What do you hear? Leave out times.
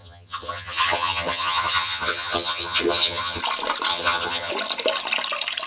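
Water trickling and splashing into a toilet bowl.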